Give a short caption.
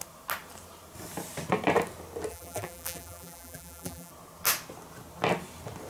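K'nex plastic rods, connectors and wheels being handled and snapped together: scattered sharp plastic clicks and light rattling.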